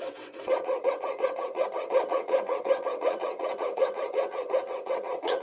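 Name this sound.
saw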